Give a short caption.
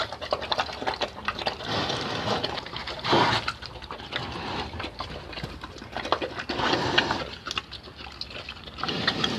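Domestic pig eating wet slop of kitchen scraps from a feed bowl: continuous wet chomping, lip-smacking and slurping.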